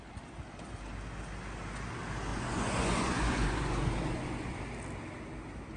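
A car driving past on the street: its engine and tyre noise swells to a peak about halfway through, then fades away.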